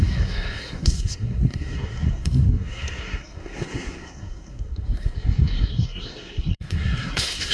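Uneven low rumbling with a few sharp knocks from a handheld camera being carried and moved: footsteps and handling noise on the microphone. Faint bird chirps in the middle.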